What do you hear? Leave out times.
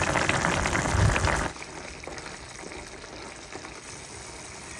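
Tomato sauce simmering in a deep frying pan on a portable gas stove, while fried eggplant slices go in and are stirred with a wooden spoon.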